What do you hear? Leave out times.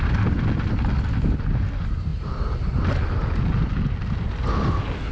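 Wind buffeting the microphone of a camera riding on a downhill mountain bike at speed, a steady low rumble mixed with tyre and trail noise, with scattered knocks as the bike rattles over the rough dirt trail.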